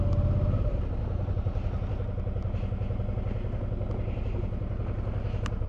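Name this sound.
motorcycle engine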